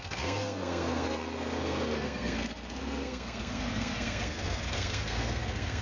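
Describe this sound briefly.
Mopar muscle cars at the drag strip: engines idle and blip in a low rumble.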